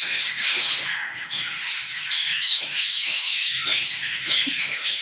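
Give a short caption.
Many small aviary birds chirping and twittering at once in a dense, unbroken chorus.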